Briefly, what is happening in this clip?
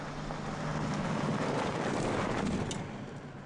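2018 BMW X3 driving past on a dirt track.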